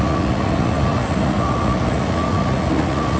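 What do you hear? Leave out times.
Heavy road-construction machinery running steadily.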